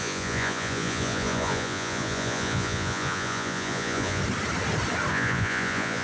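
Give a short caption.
Steady rushing noise of a river running high.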